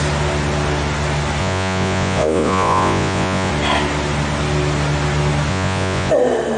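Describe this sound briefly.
A man groaning with effort on dumbbell curl reps.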